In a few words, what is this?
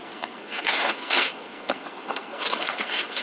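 book pages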